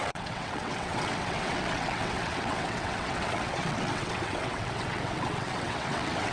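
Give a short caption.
Flowing stream water running with a steady, even rush.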